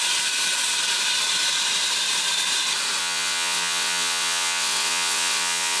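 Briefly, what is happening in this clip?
Saddle-tank steam locomotive standing with a steady hiss of steam.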